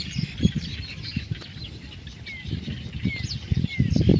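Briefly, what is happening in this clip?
Many small birds chirping and twittering in quick, short calls.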